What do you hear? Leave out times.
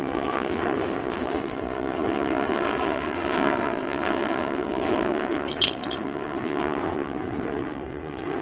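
Steady drone of an airplane engine.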